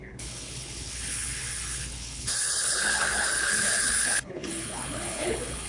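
Dental air syringe blowing air over the teeth in three long hissing blasts that start and stop sharply, the middle one loudest.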